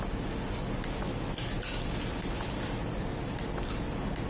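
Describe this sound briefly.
Scattered light clicks and taps at irregular intervals.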